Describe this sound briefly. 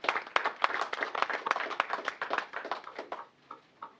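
A small group of people clapping.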